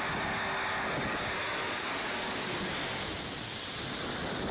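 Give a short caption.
Four-engine jet airliner flying low overhead on landing approach.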